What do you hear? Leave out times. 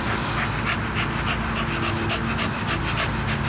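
American Bully puppy panting rapidly.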